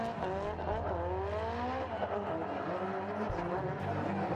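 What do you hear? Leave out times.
A drift car's engine revving hard and falling off again and again, with tyres squealing as the car slides sideways.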